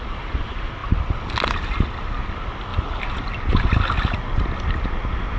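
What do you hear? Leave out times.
Sea water sloshing and lapping against a camera bobbing at the surface, with a low wind rumble on the microphone. A few sharp splashes break through.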